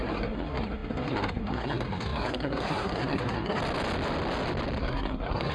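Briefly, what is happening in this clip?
Speedway sedan engine running hard under race load, heard loud from inside the car, mixed with a heavy rush of wind.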